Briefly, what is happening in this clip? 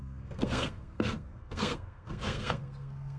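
Plastic cat litter scoop scraping through Sweet PDZ granules on a wooden poop board under a chicken roost.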